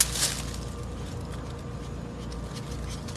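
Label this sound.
leaves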